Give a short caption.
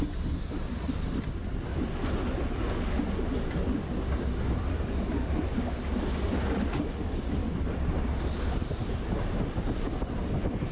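Heritage electric tram running along the track, a loud, steady noise with a heavy low rumble throughout.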